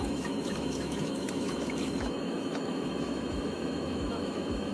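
Water poured from a plastic bottle into a metal saucepan on a camp stove: a steady rush of splashing liquid.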